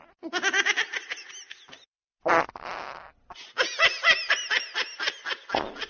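Three short fart sounds, the first two each followed by a burst of a person's laughter.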